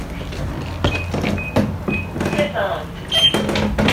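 A person's voice speaking indistinctly, with a few short high-pitched beeps and scattered soft knocks.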